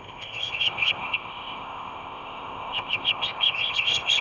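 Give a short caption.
Ospreys calling.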